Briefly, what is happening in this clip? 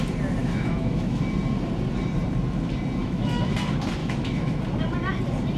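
Inside a Metro-North Comet V commuter rail coach rolling slowly along the platforms into a terminal: a steady low rumble of the wheels and running gear on the track, with a few clicks from rail joints or switches.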